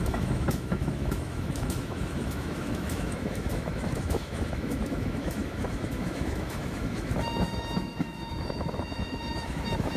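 Passenger train running at speed, heard from an open coach window: a steady rumble with sharp clicks from the wheels over the track. For the last three seconds a steady high tone sounds over it, with one short break.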